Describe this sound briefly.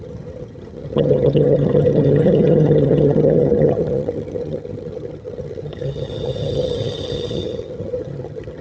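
Scuba diver breathing through a regulator underwater, in slow cycles: hissing inhalations alternate with low rumbling bursts of exhaled bubbles, three of each.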